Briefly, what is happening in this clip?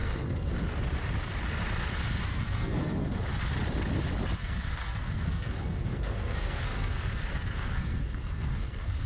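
Wind buffeting the camera's microphone during a fast ski run, a steady low rumble, with the hiss of skis carving across packed snow swelling and fading with each turn.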